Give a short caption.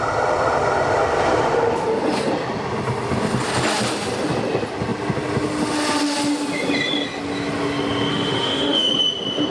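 Train wheels rolling slowly on rail.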